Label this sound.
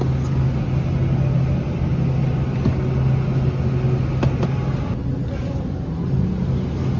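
plastic bag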